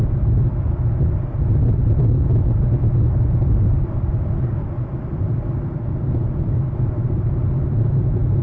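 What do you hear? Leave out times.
Wind buffeting an outdoor camera microphone: a heavy, steady low rumble that swells and dips.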